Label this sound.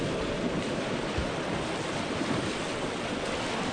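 river rapids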